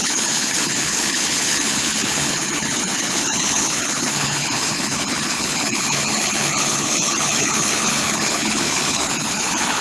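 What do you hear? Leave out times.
Kärcher high-pressure washer running steadily: a motor hum under the hiss of the water jet blasting a textured wall.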